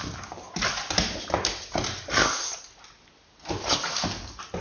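Smooth fox terriers and a Pugalier play-fighting at close quarters: a string of short, irregular dog vocal noises and scuffles, broken by a pause of about a second just past the middle.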